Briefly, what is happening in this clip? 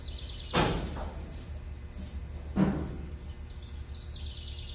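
Air-bag suspension on a Ford F100 being aired up and down: a brief hiss.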